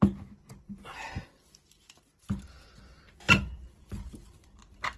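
Handling knocks and scrapes of a brushless servo motor as its permanent-magnet rotor is pulled out of the stator against the magnets' strong pull: about five sharp clunks spread over several seconds, with brief scraping between them.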